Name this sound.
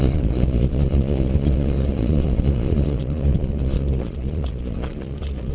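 wind noise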